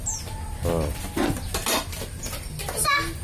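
Children's voices calling out in short bursts, with a single sharp knock a little before the middle.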